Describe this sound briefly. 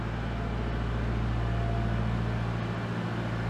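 Kubota L4701 tractor's diesel engine running at low speed as the tractor drives in with a full 55-gallon drum on its pallet forks.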